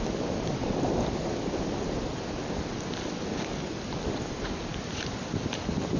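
Wind buffeting the camera's microphone: a steady low rumble, with a few faint ticks in the second half.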